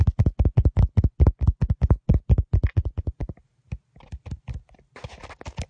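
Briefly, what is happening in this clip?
A dog scratching itself.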